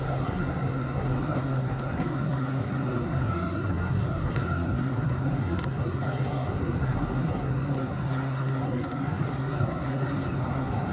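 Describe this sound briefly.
Series 85 diesel railcar running steadily at speed, heard from inside the front car: a constant diesel engine drone mixed with wheel and rail noise.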